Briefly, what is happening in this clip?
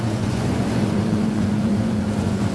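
Twin Garrett TPE331 turboprop engines and propellers of a BAe Jetstream 31 running steadily, heard from inside the cabin: a constant low, humming drone.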